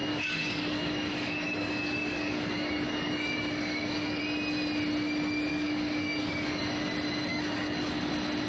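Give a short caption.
Steel billet induction heating line running, its powered roller conveyor carrying steel bars.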